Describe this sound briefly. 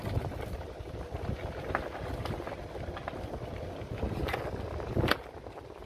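A motorcycle ridden along a rough gravel track, its engine running, with scattered knocks and rattles from the bumpy surface.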